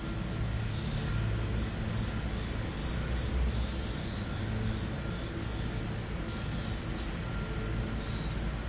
The College of New Jersey, Pennington Road, Ewing Township, NJ, USA - Lake Ceva
Lake Ceva at The College of New Jersey